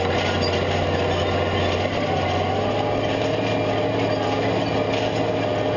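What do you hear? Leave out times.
Case IH 5230 tractor's diesel engine running steadily under load, pulling a field cultivator through the soil.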